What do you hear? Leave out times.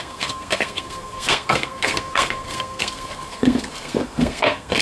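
A tarot deck being shuffled by hand: a quick, irregular run of card snaps and clicks.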